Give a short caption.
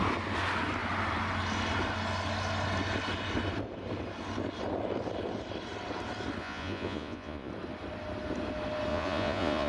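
Claas Jaguar self-propelled forage harvester working in the field, chopping grass and blowing it into a tractor-drawn trailer alongside, with its engine and the tractor's running together as a steady drone.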